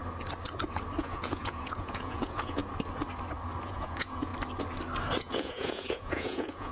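Close-miked eating sounds of a person biting and chewing pieces of crab in chili sauce: many quick cracks and crunches of shell with wet mouth sounds, thickest about four and a half to five and a half seconds in, over a steady electrical hum.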